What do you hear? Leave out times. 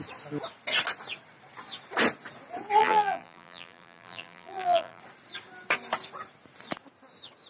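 Chickens clucking while a small bird keeps up short, high, falling chirps. A few sharp, loud knocks of a metal ladle against a metal cooking pan cut through as the curry is served out.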